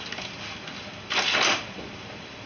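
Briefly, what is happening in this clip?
A few scattered short rustles and knocks from someone handling things off to the side.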